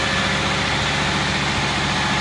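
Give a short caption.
Grove TMS 250A truck crane's diesel engine working the boom and hoist.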